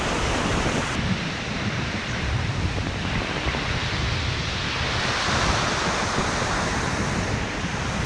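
Breaking surf washing and foaming around the camera, with strong wind buffeting the microphone in a steady low rumble. The wash swells a little about five and a half seconds in.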